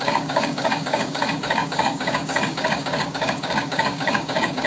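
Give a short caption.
Narrowboat's Lister JP2 two-cylinder diesel engine running steadily under way, with an even, unchanging beat.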